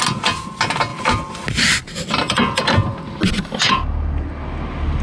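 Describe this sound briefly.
Ratchet wrench clicking in quick runs as a socket turns the front brake caliper bolts, with clinks of metal tools between runs.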